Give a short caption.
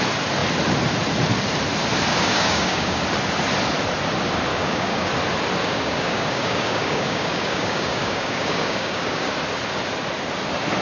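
Heavy sea surf breaking against rocks at the foot of a cliff: a steady rush of churning water that rises and falls slightly.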